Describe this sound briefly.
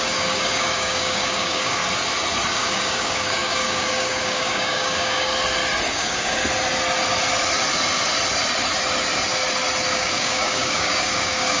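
DeWalt wet/dry shop vacuum running steadily, with a constant whine, as it sucks up the algae-green water left on the floor of a drained pool through its hose.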